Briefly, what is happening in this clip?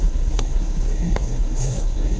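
Car cabin noise while driving on a snow-covered road: a loud, steady low rumble of engine and tyres.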